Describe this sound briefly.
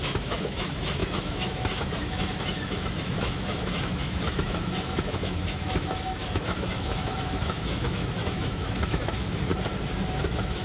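Steam locomotive 45596 Bahamas, an LMS Jubilee class 4-6-0, pulling away with its cylinder drain cocks hissing over a regular beat of exhaust.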